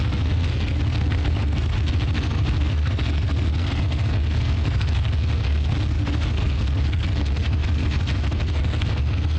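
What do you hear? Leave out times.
Drag car's engine idling loud and steady, heard from inside the cockpit, with no revving.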